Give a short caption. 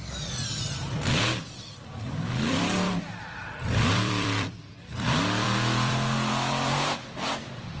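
Monster truck engine revving hard. The throttle is repeatedly chopped and opened again, so the engine note drops out suddenly and climbs back up several times.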